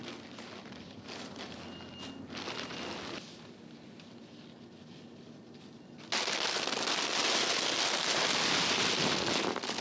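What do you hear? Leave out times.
Plastic bags and sheeting crinkling and rustling as they are handled, in scattered crackles.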